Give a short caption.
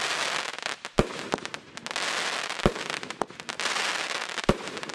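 Pyromould Black Wolf 16-shot firework battery firing.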